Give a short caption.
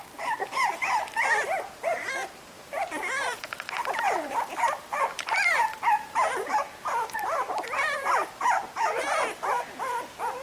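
Cocker spaniel puppies whining and yapping in a near-continuous run of high-pitched calls.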